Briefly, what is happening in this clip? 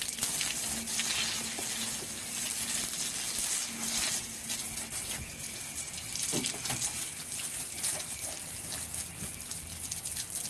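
Garden hose spraying water onto a horse's legs and splashing on wet concrete: a steady hiss of running water.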